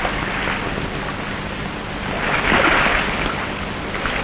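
Sea wash and wind noise, with a wave surging up and falling away about two and a half seconds in.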